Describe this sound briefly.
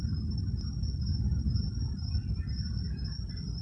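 Low, steady rumble of a SpaceX Falcon 9 rocket's engines heard from about ten miles away.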